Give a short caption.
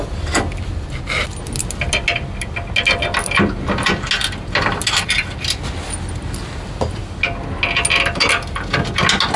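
Bolts, nuts and washers clinking against a metal frame support bracket as they are fitted and started by hand.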